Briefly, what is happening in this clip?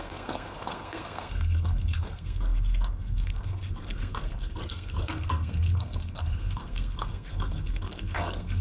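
Belgian Shepherd Groenendael dog eating raw meat and organs from a stainless steel bowl: wet, smacking chewing with many quick sharp clicks.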